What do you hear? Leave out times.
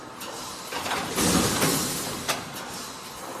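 Automatic wire mesh panel welding machine (BRC/reinforcing mesh type) running through its cycle.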